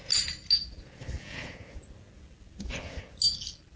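A metal spoon scraping seeds and stringy pulp out of a halved spaghetti squash, with soft scraping and three short, sharp, ringing clinks of the spoon: two within the first second and one about three and a half seconds in.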